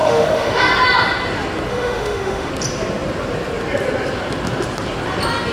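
Indistinct voices and crowd murmur in a school gymnasium, with a basketball bouncing on the hardwood court a few times.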